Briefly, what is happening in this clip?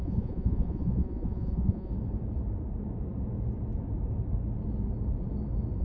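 Steady road and engine noise heard from inside a car's cabin at motorway speed: a low rumble of tyres and engine, with a faint high whine that comes and goes.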